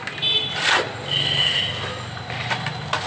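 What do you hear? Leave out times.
Steel shovel scraping and scooping wet cement mix off a concrete floor.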